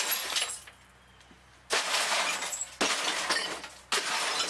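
The screen glass of a Magnavox CRT television breaking as it is struck with a long bar. There are four loud crashes, each followed by about a second of shards falling.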